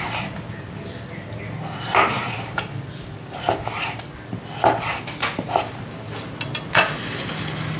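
Kitchen knife cutting a carrot into thin strips on a wooden cutting board: about six sharp, irregularly spaced knocks as the blade hits the board.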